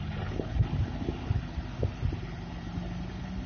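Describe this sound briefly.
Dump truck engine running steadily while the hydraulic hoist tips the loaded bed, with a few scattered knocks.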